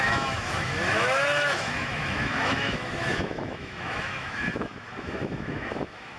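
Racing snowmobile engines revving, the pitch rising and falling with the throttle. The loudest is in the first couple of seconds as a sled runs close by; after that, sleds farther off keep revving more quietly.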